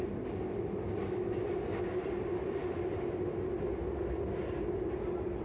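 Ansaldo Breda Serie 7000 metro train running through a tunnel, heard from inside the carriage: a loud steady rumble of wheels on rail with a strong drone and faint scattered clicks.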